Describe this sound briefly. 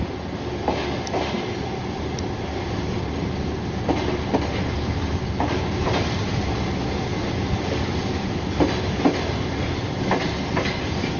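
Passenger train carriage rolling along the track: a steady rumble with irregular clacks as the wheels cross rail joints and points.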